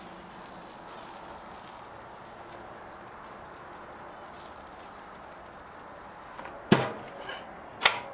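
Metal tongs clacking against a barbecue grill: two sharp clacks about a second apart near the end, over a faint steady outdoor background.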